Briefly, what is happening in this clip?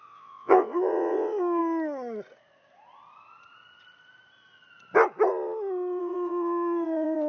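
Yellow Labrador retriever howling along with an ambulance siren.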